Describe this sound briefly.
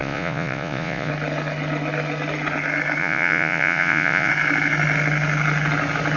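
Iskra corded electric drill's motor running steadily with no load, its chuck spinning at about 4,800 rpm, giving a constant hum and whir.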